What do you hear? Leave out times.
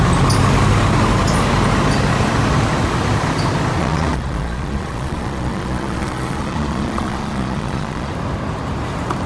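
Road traffic passing on a city street: cars and motorcycles driving by, a steady hum of engines and tyres.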